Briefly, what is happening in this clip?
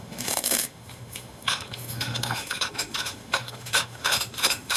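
Steel parts of a three-arm crankcase puller clinking and knocking as its long bolts and nuts are fitted and threaded by hand.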